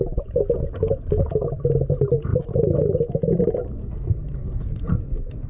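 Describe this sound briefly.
Seawater sloshing and gurgling around a camera being carried through the water.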